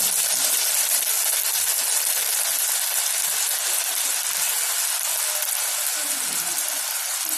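A malpua of wheat-flour, curd and sugar batter deep-frying in hot ghee in a kadai, just after the batter was poured in. It gives a steady sizzle that slowly fades.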